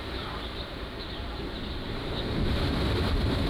津沙港, Nangan Township - In the small port
Aboard yacht, Sound of the waves
福建省 (Fujian), Mainland - Taiwan Border, October 2014